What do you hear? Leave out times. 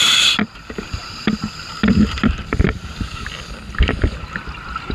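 Scuba diver breathing through a regulator underwater.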